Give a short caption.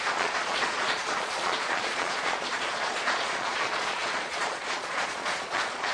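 A room-sized audience applauding steadily, a dense continuous patter of many people's hand claps.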